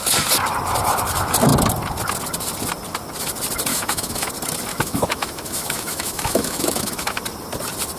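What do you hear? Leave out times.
Paintbrush working paint onto a corrugated steel ceiling: irregular light taps and brushing strokes against the metal.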